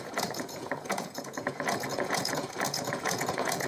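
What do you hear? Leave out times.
Vintage Frister & Rossmann sewing machine running and stitching, a fast, even mechanical clicking.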